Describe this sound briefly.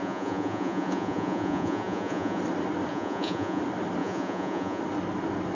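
Steady, low background hum of room tone with a few faint, light clicks from small parts being handled.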